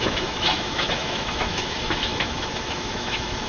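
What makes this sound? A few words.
clicks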